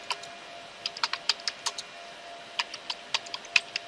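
Typing on a computer keyboard: irregular keystroke clicks in two quick runs, about a second in and again near the end.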